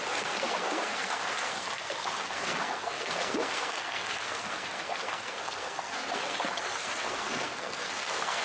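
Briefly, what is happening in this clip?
Small sea waves lapping and sloshing against a small boat's hull: a steady wash of little splashes and trickles that swells and eases gently, with no surf roar.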